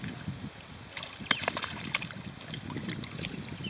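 Caimans splashing and thrashing in shallow water at the bank, with a burst of sharp splashes about a second in and a few more later. Wind rumbles on the microphone underneath.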